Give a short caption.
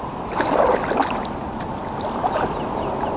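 Water washing steadily along the hull of a plastic kayak as it glides through weedy lake water, with a few faint ticks.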